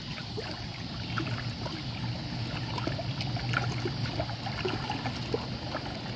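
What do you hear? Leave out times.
Small waves lapping and splashing at the edge of a choppy lake.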